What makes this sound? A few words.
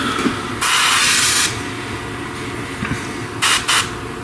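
airbrush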